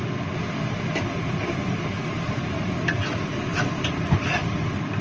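Stir-frying in a wok: a steady sizzling hiss as sliced shallots and chilies cook in a little sauce, with a wooden spatula scraping and knocking against the pan several times in the second half.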